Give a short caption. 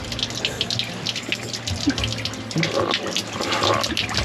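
Grey water draining from a camper van's grey tank outlet, pouring in a steady stream and splashing onto the concrete pad of a dump station.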